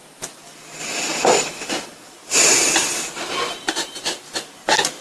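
Knife cutting rolled dough against a wooden board: scattered light taps, a short scraping stretch about two and a half seconds in, and a sharper knock near the end.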